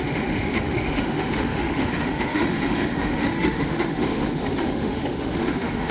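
Diesel engine of a Kubota DC-105X rice combine harvester running steadily, close by.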